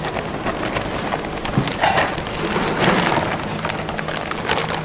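Chicken deep-frying in hot oil in a cast-iron gamasot cauldron: a dense, continuous crackling sizzle that swells briefly about two and three seconds in.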